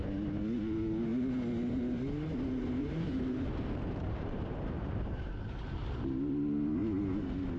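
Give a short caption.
Two-stroke dirt bike engine at race throttle, revving up and dropping back again and again as the rider accelerates and slows for turns.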